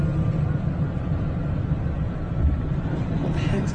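Steady low rumble of a vehicle driving along a road, with a soft thump about two and a half seconds in.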